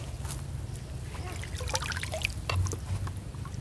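Water trickling and dripping off a three-layer trammel net as it is lifted by hand out of a pond, with small scattered splashes over a low steady rumble.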